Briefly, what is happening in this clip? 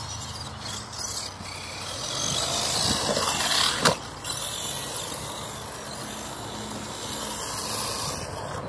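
Brushless-tuned LRP S10 Blast TX 4WD RC truck driving over grass in bursts, its motor and tyre noise swelling and fading again several times.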